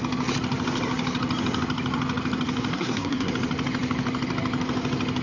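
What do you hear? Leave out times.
A small engine running steadily at an even speed, a constant hum with a fast regular pulse.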